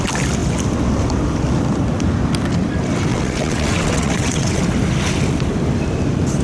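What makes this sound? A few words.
waves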